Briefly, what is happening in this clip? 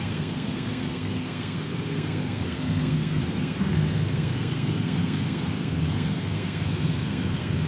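Running machines of a used-cement-bag washing and recycling line: a loud, steady mechanical noise with a low hum and a high hiss over it.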